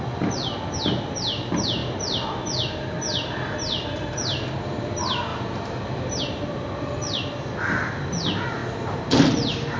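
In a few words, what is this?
bird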